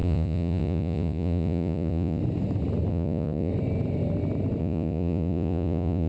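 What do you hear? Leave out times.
Motorcycle engines running while riding in a group, the nearest engine's pitch rising and falling repeatedly as it speeds up and eases off, over a loud, steady low rumble.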